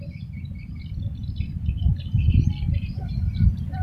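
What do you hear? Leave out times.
Small birds chirping busily and continuously over a steady low rumble.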